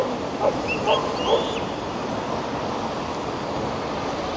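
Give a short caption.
Steady outdoor street and seafront background noise.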